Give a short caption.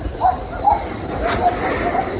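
A cricket trilling steadily at a high pitch.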